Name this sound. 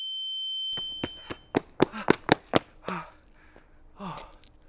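gasping breath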